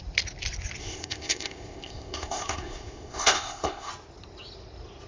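Metal tongs clinking and scraping on a metal steamer tray as sheets of laver are laid in and moved about to roast. Scattered light clicks, with one sharper clink about three and a half seconds in.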